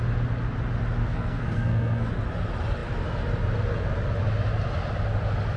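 Diesel locomotive hauling a passenger train, its engine a steady low drone over a continuous rumble.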